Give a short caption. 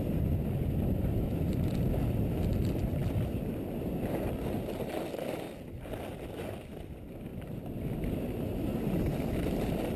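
Wind buffeting the microphone of a skier's action camera during a fast downhill run, a low rushing noise that swells and eases with speed.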